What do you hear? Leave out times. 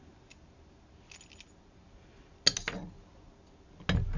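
Small metal lock parts, a brass cylinder and a steel padlock body, clinking and clicking as they are handled during disassembly.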